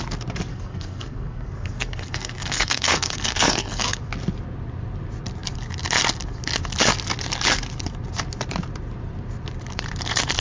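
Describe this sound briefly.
Plastic wrappers of trading-card packs crinkling and tearing as packs are ripped open one after another.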